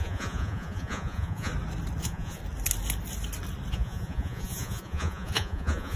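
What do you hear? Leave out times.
Bean vine leaves rustling and crackling as green beans are picked by hand, with scattered sharp clicks over a steady low rumble.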